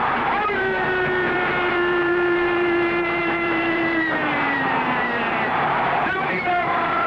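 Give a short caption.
Spanish-language radio football commentator shouting excitedly.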